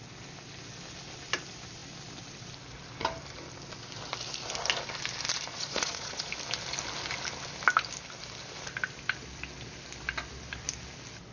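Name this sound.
frying pan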